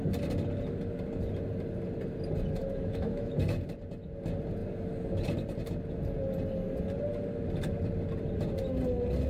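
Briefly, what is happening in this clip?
Diesel engine and hydraulics of a knuckleboom log loader running steadily under load, heard from the operator's cab, with a steady whine over the rumble. Short knocks come here and there as the grapple handles the logs.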